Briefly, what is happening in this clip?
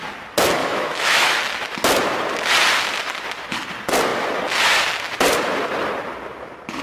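Fireworks display: a rapid series of shell bursts, each sharp bang trailing off in echo.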